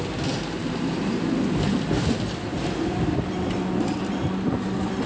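Hong Kong double-decker electric tram running along its street track, heard from inside the upper deck: a steady low rumble and motor hum with scattered clicks and rattles from the wheels and body.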